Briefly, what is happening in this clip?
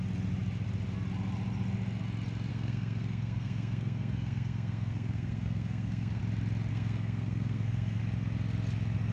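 Cub Cadet PRO Z 154S zero-turn mower's engine running steadily with an even low hum as the mower drives across the lawn, slowly growing louder.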